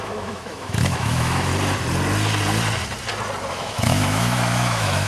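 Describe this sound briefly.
BMW R 1200 GS boxer-twin engine revving up and down while the bike spins its rear wheel in loose dirt, in several spells that break off abruptly.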